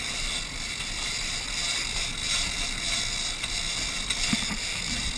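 Steady rushing noise of wind and sea water around an offshore fishing boat, with no distinct events.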